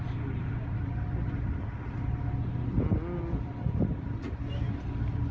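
Ferry boat's engines running with a steady low rumble and a faint steady hum. A brief louder sound comes about three seconds in.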